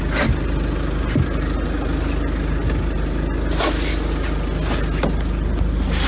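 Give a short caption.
Van bench seat's storage lid and cushion being lowered and handled.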